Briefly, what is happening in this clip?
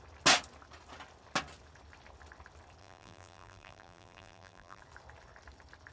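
Mala hot pot bubbling steadily in its pot, with sharp clinks of stainless steel bowls and metal utensils.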